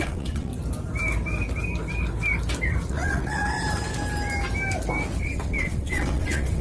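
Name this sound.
chicken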